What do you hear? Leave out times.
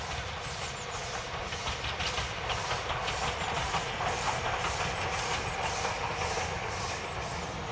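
Steam locomotive approaching while working hard.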